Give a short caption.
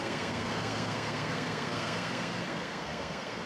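Motor yacht's engine droning as it passes at speed, with the rush of its bow wave and wake.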